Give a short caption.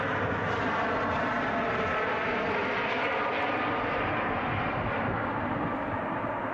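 Boeing 747-400's four turbofan engines at approach power as the airliner passes low on final approach with gear down: a loud, steady jet rumble with whining tones that slide slowly lower as it goes by.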